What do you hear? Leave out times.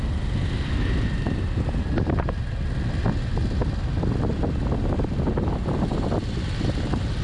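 Wind buffeting the microphone of a moving motorcycle, a Bajaj Avenger 160 Street, with the bike running underneath at a steady pace.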